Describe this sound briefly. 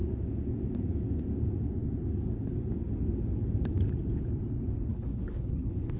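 Steady low rumble of a car moving along a road, heard from inside the cabin, with a faint high steady tone throughout.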